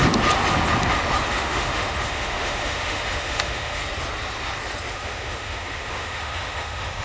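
Container freight train rolling away along the track, its wheels rumbling on the rails with a few sharp clicks in the first second, fading steadily as it draws off.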